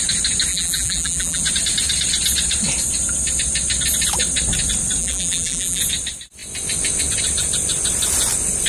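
Night insect chorus: a steady high-pitched cricket trill with a rhythmic chirping over it, about five pulses a second, that fades in and out. The sound cuts out for a moment about six and a half seconds in.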